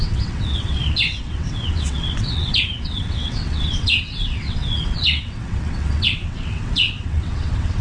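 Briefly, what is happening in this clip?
Small birds chirping: many short, sharp high chirps, with quick twittering runs now and then, over a steady low rumble.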